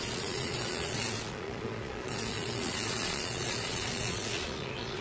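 Garden hose spray nozzle hissing as a jet of water shoots out, in two spurts: one about a second long, then, after a short break, a longer one of about two seconds.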